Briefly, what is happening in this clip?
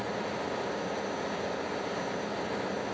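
Loud, steady machinery din of a ship's engine room, a constant noise with a few steady hums running through it. A few faint clicks are heard now and then.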